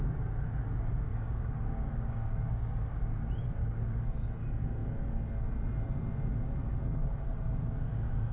Behoes Ln, Reading, UK - Behoes Lane Meditation
Meditation on Behoes Lane in Woodcote looking out over the Thames and Moulsford with Didcot power station in the distance. The shifting drone of a lawn mower is prominent throughout most of the recording punctuated in the foreground with birds and the scurrying of two rats that were intrigued by my presence. Recorded on a Sound Devices 788T with a pair of Sennheiser 8020s either side of a Jecklin Disk.
15 August 2017, 20:26